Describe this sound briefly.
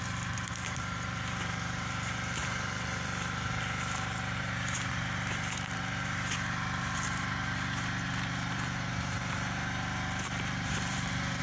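Generator engine running with a steady hum.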